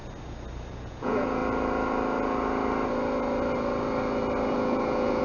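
A steady, even hum of several pitches that starts suddenly about a second in, over faint hiss.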